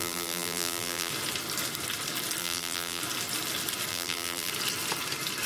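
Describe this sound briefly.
Beer-battered walleye deep-frying in a small pot of oil on a canister camp stove: a steady sizzle full of small crackles.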